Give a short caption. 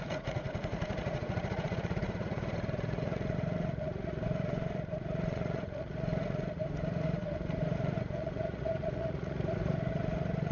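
Quarter midget race car's small single-cylinder engine heard onboard, running steadily at racing speed with its pitch rising and falling slightly as the throttle changes.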